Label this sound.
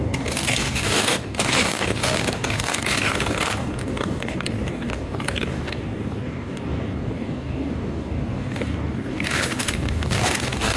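plastic bag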